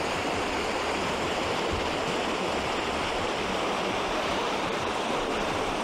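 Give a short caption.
Loddon River flowing: a steady rush of running water.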